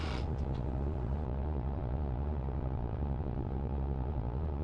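Cessna 150's Continental O-200 four-cylinder engine and propeller running at low taxi power, heard inside the cockpit as a steady low drone.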